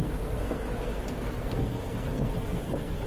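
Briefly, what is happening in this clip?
Car interior noise while driving on a wet street: a steady low rumble of engine and tyres, with a few short soft knocks.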